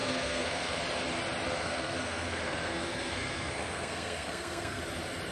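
Airliner engines running on the airfield: a steady rushing noise with a faint hum underneath that slowly fades.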